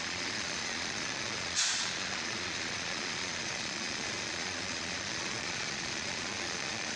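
WAP-5 electric locomotive standing with its machinery running: a loud, steady whir, with one short hiss of air about one and a half seconds in.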